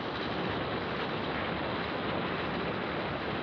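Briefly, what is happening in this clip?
Steady rush of wind on the microphone while riding a motorised two-wheeler, with the engine and tyre noise running underneath.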